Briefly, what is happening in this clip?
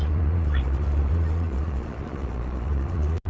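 Steady low drone of an airliner cabin in flight.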